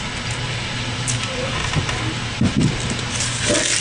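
Dry onion skin rustling as it is peeled off by hand, with two short dull knocks a little past halfway over a faint steady low hum.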